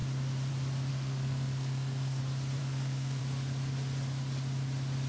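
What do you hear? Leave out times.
Malibu ski boat's inboard engine running steadily under way, with the rush of wake and spray.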